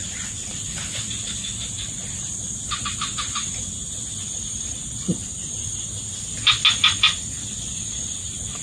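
Frogs calling in a swamp: a quick run of about five short notes around two and a half seconds in, and four louder, evenly spaced notes about six and a half seconds in. Behind them runs a steady, high insect drone.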